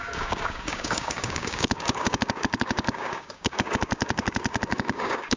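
Paintball marker firing rapid strings of shots, about ten a second, with brief pauses between strings.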